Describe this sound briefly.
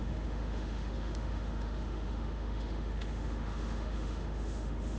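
Car engine idling steadily, heard from inside the cabin as a low, even hum.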